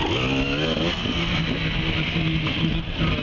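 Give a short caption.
Enduro motorcycle engines revving up and down in repeated bursts under load as the bikes claw over tyres and up a dirt climb.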